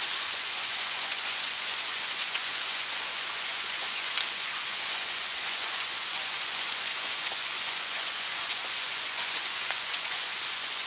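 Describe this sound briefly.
Steady rain falling, an even hiss of many drops, with a few sharper single drop hits standing out now and then.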